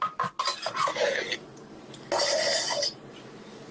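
Several quick clinks and knocks of a pan and utensils, then a short, sudden hiss a little past two seconds in as Swedish pancake batter is poured into the hot pan.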